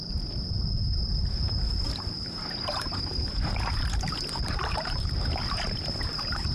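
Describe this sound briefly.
Water sloshing and splashing in irregular surges as an angler wades through shallow water toward the shore. A steady, high insect trill runs underneath.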